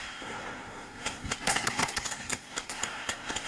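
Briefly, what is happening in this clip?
Airsoft guns firing in strings of sharp cracks.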